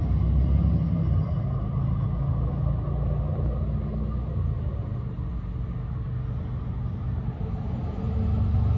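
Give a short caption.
Diesel engines of rail-mounted track maintenance machines running as they approach over the bridge.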